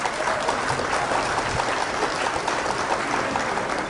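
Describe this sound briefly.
A large audience applauding.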